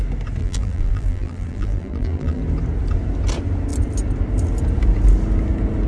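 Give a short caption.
Steady low road and engine rumble inside a moving car's cabin, with scattered small clicks and light rattles.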